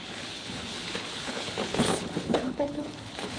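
Bubble wrap and plastic wrapping crinkling and rustling as a wrapped cardboard package is unwrapped and its outer carton is pulled off.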